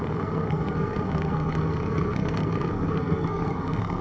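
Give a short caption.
Roland Aircraft Z602 ultralight's propeller engine running steadily at low taxi power, heard from inside the cockpit.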